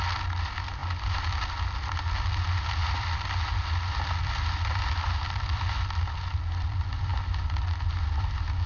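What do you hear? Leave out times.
Car driving on a rain-soaked road in heavy rain, heard from inside the cabin: a steady low rumble with a hiss of rain and wet tyres.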